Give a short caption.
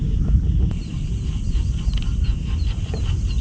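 Wind rumbling on the microphone.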